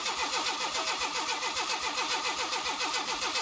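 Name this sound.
engine starter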